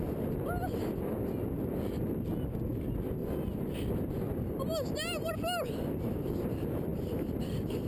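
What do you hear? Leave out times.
Wind buffeting the microphone: a steady, loud low rumble throughout.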